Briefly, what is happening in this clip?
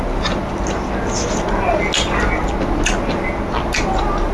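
Close-up eating sounds of rice and soibum eromba eaten by hand.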